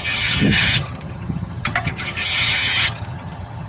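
A 5.0L Mustang's EFI fuel system primes in short spurts each time the TFI ignition module is twisted. There are two bursts of hissing, each about a second long, as the fuel pump runs and fuel rushes through the pressure regulator, and a click comes just before the second. The intermittent triggering is what the mechanic takes for a bad TFI ignition module.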